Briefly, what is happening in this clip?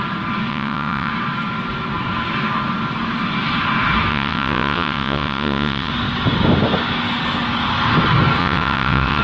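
Airbus A320neo's Pratt & Whitney PW1100G geared turbofans running at taxi power as the airliner taxis: a steady high whine over a rushing hiss.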